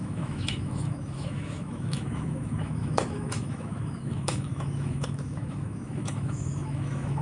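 Hand-eating sounds: scattered sharp clicks from chewing and from fingers working rice on a plate. Beneath them run a steady low hum and a faint, steady high-pitched whine.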